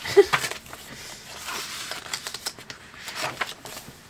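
Sketchbook paper pages being flipped and turned by hand: a run of rustles and soft flaps, loudest about half a second in and quieter toward the end.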